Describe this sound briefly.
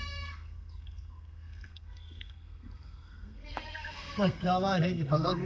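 Goats bleating.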